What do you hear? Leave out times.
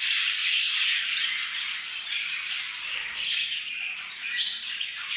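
A colony of budgerigars chattering and warbling together without pause, many small calls overlapping.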